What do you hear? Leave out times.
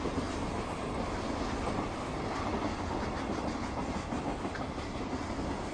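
A long freight train of container wagons rolling past close by, the wheels rumbling and clattering over the rails without a break.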